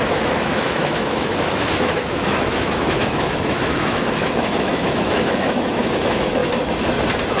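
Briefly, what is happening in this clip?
Freight cars of a Union Pacific train rolling past close by: a steady roar of steel wheels on rail with rapid clickety-clack over the rail joints.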